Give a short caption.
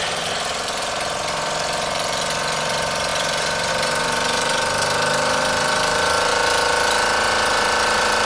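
Court Lodge Mk1 toy steam engine running fast, its oscillating cylinder's trunnion bolt freshly tightened: a steady hiss of steam with a whir from the spinning crank and flywheel.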